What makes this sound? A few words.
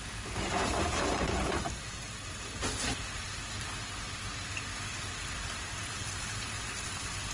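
pepper mill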